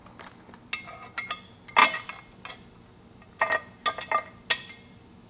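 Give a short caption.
Steel bolts and nut hardware clinking and tapping against a steel rack frame as they are handled and pushed through the bolt holes: scattered sharp metallic clicks in small clusters.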